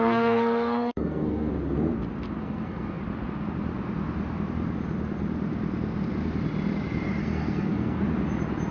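A sport bike's engine held at high revs, its pitch creeping up, cut off suddenly about a second in. Then the low, uneven rumble of Suzuki Hayabusa inline-four engines at low revs as the bikes roll slowly.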